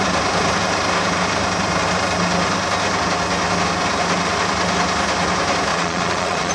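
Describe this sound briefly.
Metal lathe running steadily while a twist drill in the tailstock bores into the spinning workpiece.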